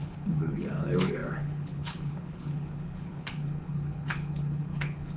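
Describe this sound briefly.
A knife cutting and peeling meat and sinew away from an elk hindquarter, making scattered short wet slicing and squishing sounds over a steady low hum.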